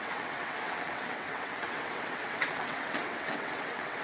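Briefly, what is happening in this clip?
Heavy rain falling steadily, a dense, unbroken patter of drops.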